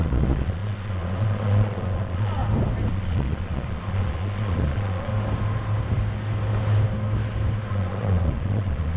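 Twin Suzuki 150 outboard motors running steadily at speed, a low even drone under the rushing wash of the wake and wind buffeting the microphone.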